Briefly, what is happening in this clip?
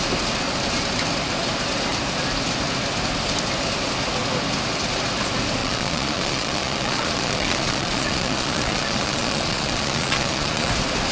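Steady cabin noise inside an Airbus A380 taxiing after landing: an even rumble and hiss.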